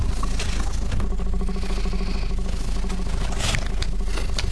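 Steady low electrical hum with a faint buzzing overtone, picked up by the meeting room's microphones, with a few faint clicks.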